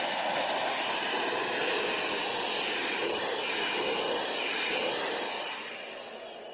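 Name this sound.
vacuum cleaner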